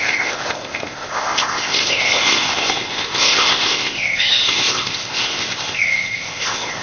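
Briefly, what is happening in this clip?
Dry leaves rustling and crunching as macaques move over leaf litter.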